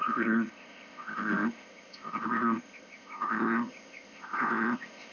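American bullfrog calling: a series of six deep croaks, about one a second, then stopping a little after four and a half seconds in.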